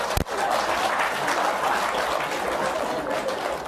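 Audience laughing and clapping after a joke's punchline, with one brief sharp knock about half a second in.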